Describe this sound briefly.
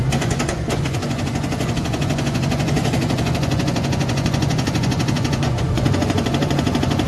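Hydraulic rock breaker on a JCB 3DX backhoe loader hammering into rock, a fast, steady rattle of blows over the diesel engine working under load.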